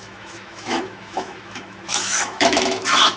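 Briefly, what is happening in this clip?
Steel spatula scraping and stirring gram flour into ghee in a metal kadhai.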